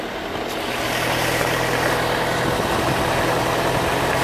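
Safari vehicle's engine running as it drives along a dirt road, with tyre and road noise; the sound grows louder about a second in.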